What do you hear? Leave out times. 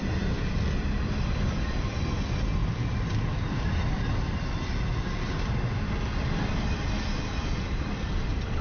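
Double-stack intermodal well cars rolling past at close range: a steady, loud noise of steel wheels on rail, with faint wheel clicks over rail joints in the later part.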